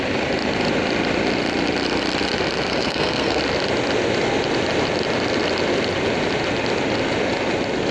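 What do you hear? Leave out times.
Buell 1125R motorcycle riding at road speed: a steady rush of wind and road noise over the microphone with the engine underneath.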